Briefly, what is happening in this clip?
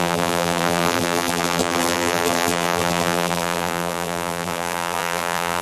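Ocean surf breaking over rocks, swelling and ebbing in waves.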